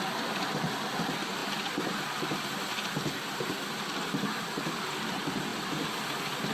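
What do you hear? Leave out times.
A 5-inch gauge coal-fired Polly 6 miniature steam locomotive running along the track, heard from just behind its cab: a steady rushing noise with frequent small clicks and knocks.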